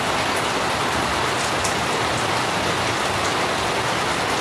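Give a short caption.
Steady rain falling on garden plants and hard wet surfaces, an even hiss that does not let up.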